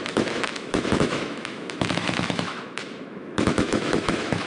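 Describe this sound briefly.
Geisha Silver Ice 35-shot fan-shaped firework cake, 25 mm calibre, firing alternating salvos: dense rapid pops and crackling bursts.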